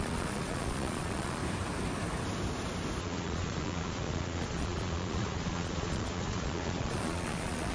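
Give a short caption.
A small waterfall pouring over rock, a steady, loud rush of falling water heard close up.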